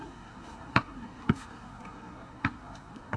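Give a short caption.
A basketball bouncing on pavement as it is dribbled.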